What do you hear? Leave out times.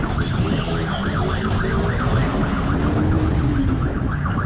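Police motorcycle ridden hard in pursuit: the engine revs up and down under heavy wind rush on the on-board microphone, and a siren sounds on and off over it.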